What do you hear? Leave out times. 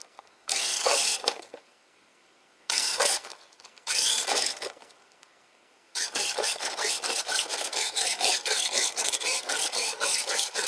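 Electric Axial RC rock crawler's motor and gears whining as it drives, with a rapid fine ticking in the whine.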